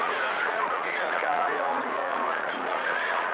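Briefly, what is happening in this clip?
CB radio receiver audio: weak, garbled voices that cannot be made out, under static.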